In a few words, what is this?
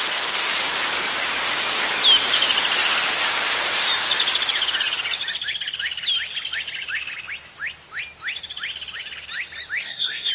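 stream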